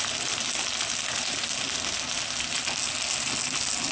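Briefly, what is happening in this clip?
King mackerel steaks frying in butter in a nonstick pan: a steady sizzle, a high hiss flecked with fine crackles.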